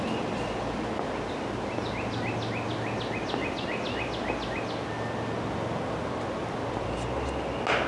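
Outdoor ambience with a bird calling a quick series of short falling chirps, about four a second, for a few seconds. Near the end comes one sharp crack with a brief ring, as a cricket bat strikes the ball.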